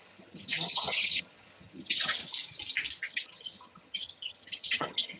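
Used engine oil poured from a bottle over a man's head, splashing onto his head and body: a short splash about half a second in, then a longer, uneven run of splashing from about one and a half seconds in.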